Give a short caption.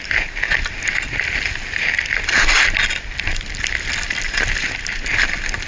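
Skis hissing and sliding through fresh powder snow.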